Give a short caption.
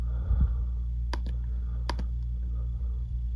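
About half a dozen sharp, scattered clicks from a laptop's pointer being clicked, over a steady low hum.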